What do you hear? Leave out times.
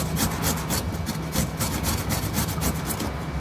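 A carrot being grated on a flat stainless-steel hand grater, in quick repeated strokes with a few short pauses.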